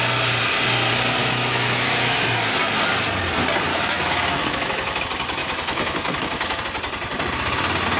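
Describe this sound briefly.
Arctic Cat Prowler 700 XTX side-by-side's single-cylinder engine running steadily, its note shifting up and down a few times as the machine is moved into position.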